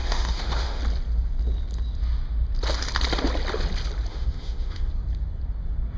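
A hooked fish thrashing and splashing at the surface beside a kayak: two strong bursts of splashing about three seconds apart, then a smaller one, over a steady low rumble.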